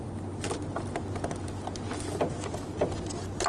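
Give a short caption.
Gloved hands handling parts around an engine's fuel rail and injectors, making scattered light clicks and taps.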